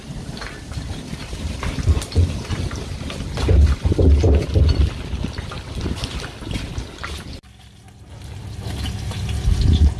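Cooking sounds: a metal ladle stirring goat curry in a large pot on a gas burner, with a liquid, sizzling hiss and a few low thumps. After a short break about seven and a half seconds in, hot oil sizzles in a large iron pot over a wood fire.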